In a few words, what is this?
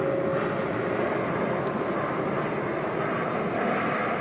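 jet airliner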